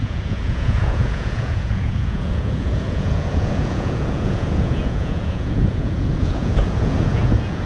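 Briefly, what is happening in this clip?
Small waves breaking and washing up a sandy beach, a steady surf noise, with wind buffeting the action camera's microphone and adding a heavy low rumble.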